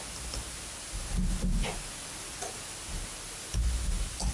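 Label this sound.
laptop keyboard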